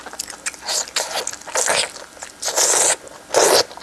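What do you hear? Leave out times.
Close-miked eating: biting and chewing soft, saucy braised meat, with many short sharp mouth clicks and the sound of pieces being torn apart by hand.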